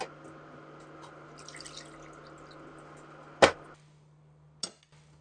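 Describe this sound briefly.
Ultrasonic cleaner humming steadily while its stainless lid and wire basket clink, and water drips and splashes as the basket is lifted out of the bath.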